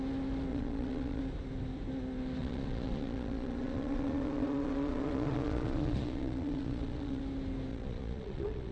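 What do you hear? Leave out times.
Kawasaki Ninja ZX-25R's 250 cc inline-four engine through a Best3 aftermarket exhaust, loud and high-revving under way.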